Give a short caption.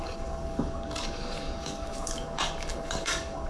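A person eating at close range: chewing with small scattered clicks.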